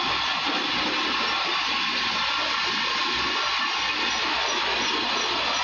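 Stone crusher plant running: a jaw crusher and belt conveyors driven by electric motors, a steady loud mechanical noise with an uneven rattling clatter underneath.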